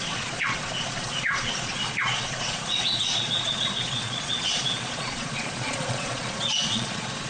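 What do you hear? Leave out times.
River water trickling and flowing steadily, with small birds chirping now and then.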